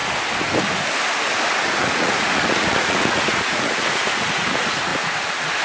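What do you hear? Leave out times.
Small waves breaking and washing up onto a sandy beach in a steady rushing surf, with wind buffeting the microphone in brief gusts.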